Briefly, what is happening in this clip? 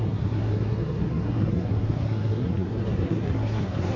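Ferry engine running with a steady low drone.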